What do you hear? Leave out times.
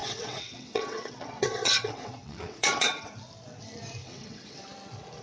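Metal spoon clinking and scraping against a steel pot as dal is spooned into a thick masala and stirred.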